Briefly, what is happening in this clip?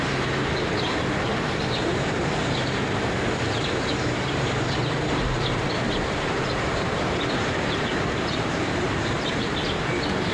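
Steady outdoor background noise with frequent short bird chirps scattered through it and a faint low hum underneath.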